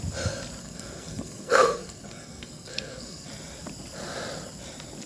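A cyclist breathing hard on a climb, in soft repeated breaths with one sharp, louder exhale about one and a half seconds in.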